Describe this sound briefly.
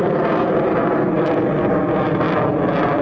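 F/A-18 fighter jet's engines roaring as it flies overhead.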